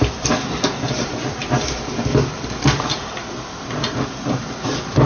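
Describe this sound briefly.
Small metal parts of a radial engine model kit handled and fitted by hand: scattered light clicks and taps.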